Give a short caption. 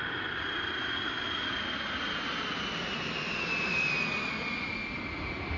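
Boeing 707-based E-8 Joint STARS with four JT3D/TF33 turbofan engines passing low overhead.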